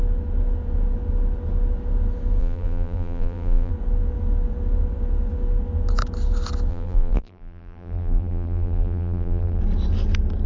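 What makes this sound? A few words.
crane engine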